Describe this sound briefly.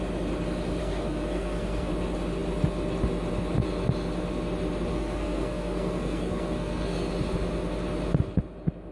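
Aquarium pump humming steadily with an even, buzzing tone.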